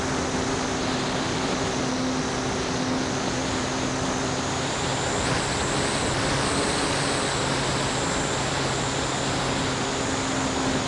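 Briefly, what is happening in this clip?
RC plane's motor and propeller heard from a camera mounted on the plane, a steady hum with a high whine over rushing air.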